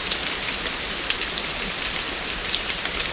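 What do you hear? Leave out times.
A steady, even hiss sprinkled with many small scattered ticks, like rain on a surface.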